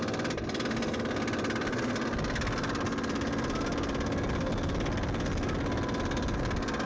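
Amusement ride in motion: a loud, steady rumble that does not let up.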